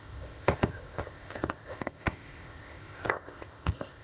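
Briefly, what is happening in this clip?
Phone handling noise: a string of sharp knocks and taps as the phone is turned and set down on a slatted lounge chair, over a low steady rumble.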